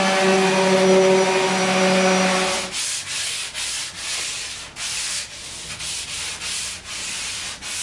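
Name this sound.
sander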